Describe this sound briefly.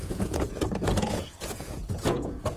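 Irregular clicks and knocks of a hand tool and hard plastic interior trim being handled while a small Torx T20 screw is backed out of a car's interior panel.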